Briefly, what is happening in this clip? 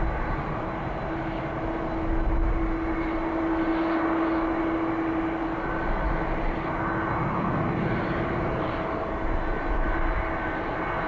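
ANA Boeing 777-200ER twin-engine jet airliner taxiing at low thrust: a steady engine hum and whine.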